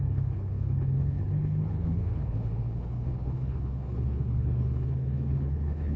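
Motorcycle engine running at a steady, light throttle through a roundabout, a low engine drone over wind and road noise; its pitch rises briefly about two seconds in, then settles.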